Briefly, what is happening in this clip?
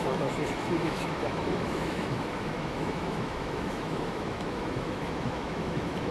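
Cabin noise of an n-Wagen passenger coach under way: the steady rumble and rolling of wheels on the track, with a faint steady whine.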